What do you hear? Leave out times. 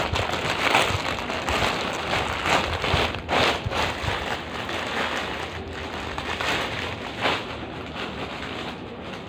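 Clear plastic packaging bag crinkling and rustling as it is handled, with many sharp crackles.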